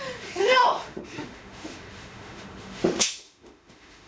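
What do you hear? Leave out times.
Mini hockey play on a carpeted floor: a handful of sharp knocks from plastic sticks and ball, with bursts of children's shouting between them.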